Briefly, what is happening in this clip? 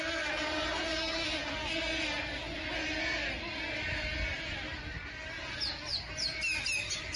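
A flock of birds making a ruckus: many voices calling at once in a dense, steady, wavering din.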